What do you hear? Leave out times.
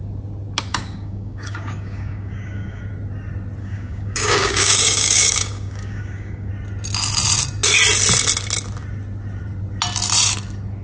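Whole coffee beans rattling and pouring in a stainless steel dosing cup, with metallic clinks and taps as the cup is handled.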